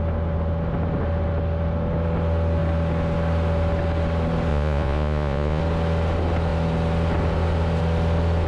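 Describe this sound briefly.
Outrigger bangka's engine running steadily under way, a loud, even drone that holds the same pitch throughout.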